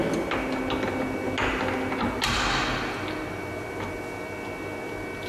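Light metal clicks from an aluminium blade holder being seated on a brush cutter's gear-head shaft and handled with a hex key: four clicks, the loudest about two seconds in with a brief ring.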